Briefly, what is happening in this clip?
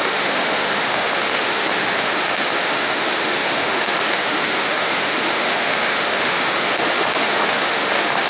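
Steady hiss of water.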